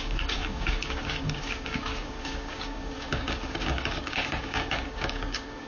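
Small, irregular clicks and taps of a screwdriver and fingers working on the metal receiver of an Umarex HDX 68 air shotgun as it is taken apart. The clicks come thickest around the middle and thin out near the end.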